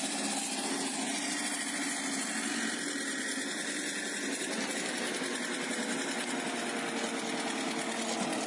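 Diesel engine of a tracked logging skidder running steadily at close range, with a faint rising whine near the end.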